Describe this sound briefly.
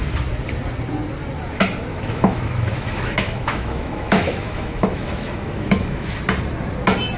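Meat cleaver chopping beef on a wooden tree-stump block.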